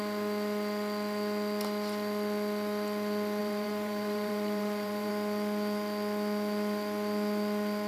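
MakerFarm Prusa i3 3D printer's stepper motors whining steadily as they home the axes, one even pitched tone with overtones. A light tick about one and a half seconds in.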